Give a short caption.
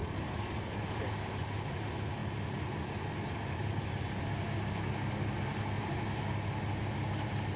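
Cummins ISL9 inline-six diesel engine of a NABI 40-foot transit bus running at a steady speed, heard inside the rear of the bus.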